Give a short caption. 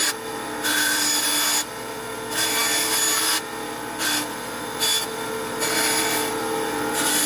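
A few faint clicks of hands working a small acrylic sheet and tape.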